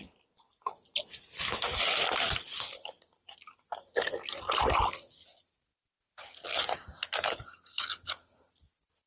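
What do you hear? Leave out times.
Mussel shells crunching and clicking in irregular bursts as mussels are picked off the shore and gathered.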